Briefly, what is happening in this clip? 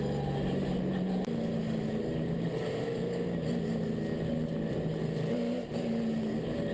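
Limited Late Model race car's V8 engine heard from inside the cockpit, running hard at racing speed with a steady high note.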